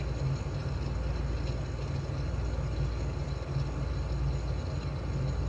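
Steady low background rumble and hum of room noise, with no distinct events.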